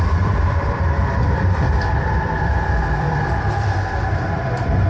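Inside an E531-series electric train: the traction motors whine in several tones that slowly fall in pitch as the train brakes into a station, over a low rumble from the running gear.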